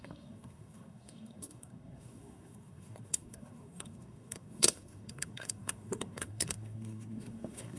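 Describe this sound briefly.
Clear plastic toy packaging and its cardboard backing being handled and opened, crinkling with sharp, irregular clicks and snaps.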